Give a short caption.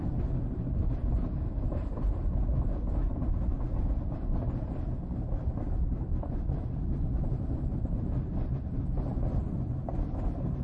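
Nevada Northern 81, a 2-8-0 steam locomotive, running under steam, heard from on board: a steady rumble of its exhaust and running gear with wheels on the rails.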